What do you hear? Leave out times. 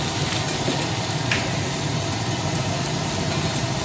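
Steady low hum of a nearby motor vehicle engine with street background noise and a few light clicks.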